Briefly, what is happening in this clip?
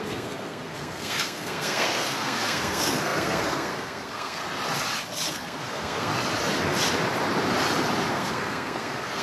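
Sea surf washing on a pebble beach, rising and falling in slow surges, with wind buffeting the microphone. Short crunches of pebbles come now and then.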